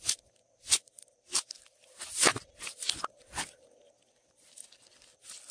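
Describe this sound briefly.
Hands pressing and poking glossy slime on a tabletop, making sharp wet pops and clicks at irregular intervals as air pockets in the slime burst.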